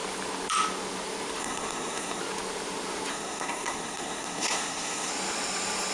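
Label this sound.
clicks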